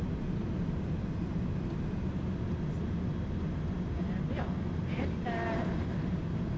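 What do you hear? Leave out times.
Steady cabin drone of a Boeing 787 airliner in cruise flight, the engine and airflow noise heard from a window seat.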